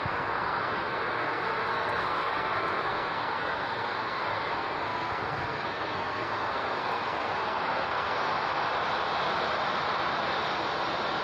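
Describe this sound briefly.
Jet airliner engines running at taxi power close by: a loud, steady noise that holds even throughout.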